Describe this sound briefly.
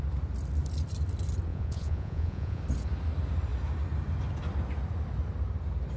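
A low, steady rumbling drone.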